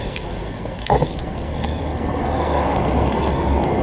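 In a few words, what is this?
reversing alarm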